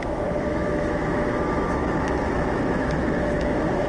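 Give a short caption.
AEM-7 electric locomotive standing at the platform, its cooling blowers and transformer running with a steady hum and a constant tone over a low rumble.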